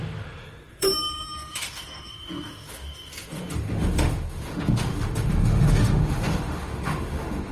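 Heights elevator arrival chime: a single ding about a second in that rings and fades, followed by the car doors sliding open and footsteps as a rider steps out. A second chime sounds near the end.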